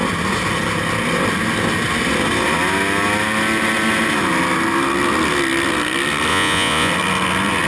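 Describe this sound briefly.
Motocross dirt bikes racing: the rider's own engine revving hard, its pitch climbing and dropping again and again as it shifts through the gears, with the engines of the surrounding pack of bikes mixed in.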